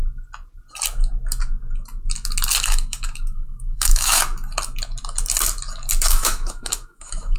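Trading cards and their foil pack wrapper being handled, giving irregular crinkling, rustling and clicking over a low steady hum.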